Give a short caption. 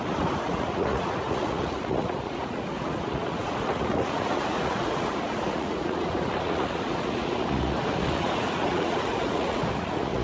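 Wind buffeting the microphone over the wash of choppy sea water.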